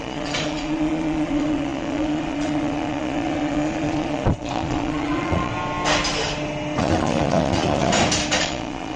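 Steady mechanical hum of the Varmo feeding machine running in the cattle barn. There is a sharp knock about four seconds in, then rustling and clattering from the cattle feeding at the metal feed barrier between about five and a half and eight and a half seconds in.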